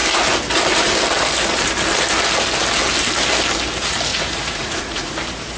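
Light crinkly rustling and patter of loose artificial snow flakes being pinched out of a plastic bag and sprinkled onto paper, fading toward the end.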